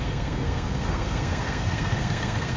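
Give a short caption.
Steady low rumble of road traffic passing.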